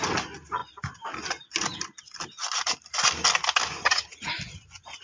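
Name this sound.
bird wings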